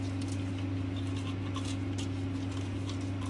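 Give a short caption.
Steady low electrical hum, with faint scattered ticks and rustles of satin ribbon being handled and untwisted by hand.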